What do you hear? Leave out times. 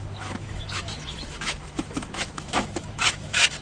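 A hand tool scraping and rubbing through cement mortar on a concrete floor in short, irregular strokes, over a faint low hum.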